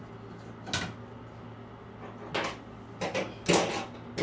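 Several sharp knocks and clatters as a chrome shower trim plate is handled and set against a tiled wall, the loudest a little under four seconds in.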